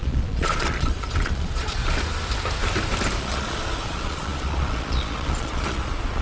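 Steady low rumble of wind on the microphone and road noise from a bicycle riding in city car traffic, with a sharp click just under half a second in.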